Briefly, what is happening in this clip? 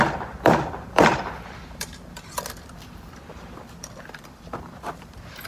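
Pneumatic framing nailer firing nails into the top plate of a wooden stud wall.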